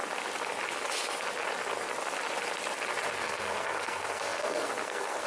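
Milk kheer bubbling steadily in a steel pan, a continuous crackle of small bursting bubbles.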